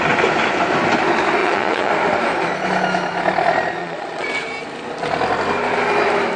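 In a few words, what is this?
backhoe loader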